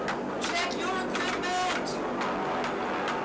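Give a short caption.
Aircraft engines droning loudly and steadily, heard from inside the cabin.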